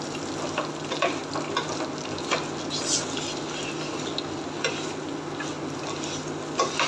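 Spatula stirring flour into hot ghee in a frying pan: scattered scrapes and light knocks against the pan over a faint steady sizzle.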